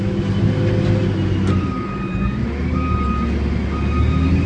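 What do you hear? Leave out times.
Diesel engine of a container handler running under load as its hydraulic mast moves a container, the engine pitch rising and falling, with short high-pitched tones coming and going over it.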